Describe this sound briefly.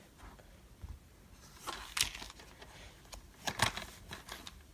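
Plastic DVD cases being handled: scattered crinkles, taps and clicks.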